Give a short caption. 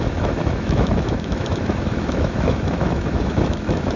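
Motorcycle running at a steady cruising speed: a steady low engine hum mixed with wind rushing over the microphone.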